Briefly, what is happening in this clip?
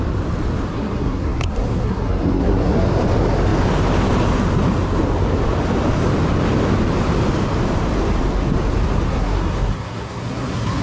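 Sea surf washing against shoreline rocks, swelling and ebbing.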